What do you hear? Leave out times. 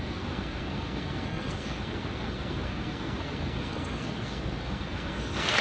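A steady quiet outdoor hush with a few faint high chirps.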